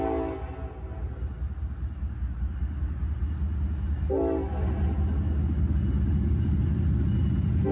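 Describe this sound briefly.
Norfolk Southern freight train's lead GE ES40DC locomotive sounding its air horn.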